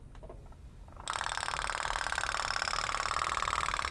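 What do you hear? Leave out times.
Toy pop-pop boat's candle-heated boiler putt-putting with a fast, buzzing rattle as it pushes the boat along.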